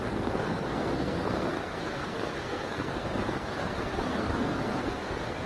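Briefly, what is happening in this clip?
Steady rushing wind noise from airflow over the microphone of a keychain camera riding on a flying RC plane.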